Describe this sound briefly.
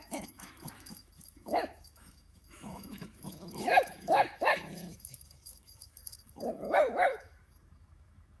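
Yorkshire terrier and a larger dog barking during rough play, in quick bursts of several sharp barks separated by short pauses.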